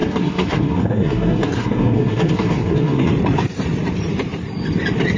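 Indian Railways passenger coaches rolling past at close range: a steady rumble of wheels on the track, with a stream of clicks as the wheels cross rail joints.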